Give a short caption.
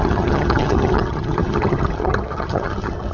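Mountain bike rolling along a dirt trail: steady wind rumble on the microphone and tyre noise, with frequent small clicks and rattles from the bike over bumps.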